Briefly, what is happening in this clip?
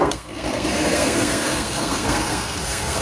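Fabric ribbon being untied and slid across a cardboard mailer box, with hands rubbing on the cardboard.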